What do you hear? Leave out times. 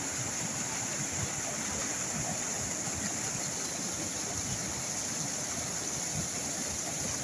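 Muddy floodwater pouring over a curved masonry dam spillway and churning into white water below, a steady rushing of water: the river running in flood after heavy rain.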